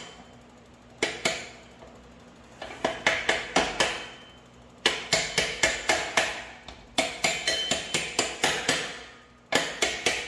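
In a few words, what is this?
ratchet wrench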